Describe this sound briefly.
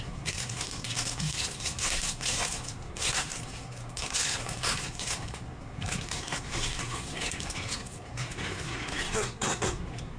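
Plastic wrapping being torn and crinkled as a sealed trading-card box and its packs are opened by hand, with scattered sharp clicks and taps of cardboard and cards, over a steady low hum.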